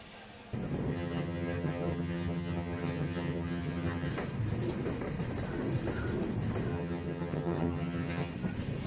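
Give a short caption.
Noise of an LHB passenger coach of the Kovai Express running on the rails, heard from the open doorway as the train moves off from the station.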